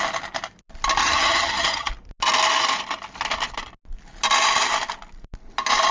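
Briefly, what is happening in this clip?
Unboxing handling noise.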